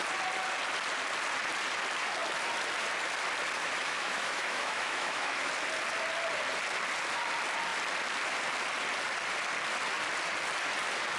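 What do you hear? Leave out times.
A large theatre audience applauding steadily, a dense, even clapping that holds at one level, with a few short calls from the crowd over it.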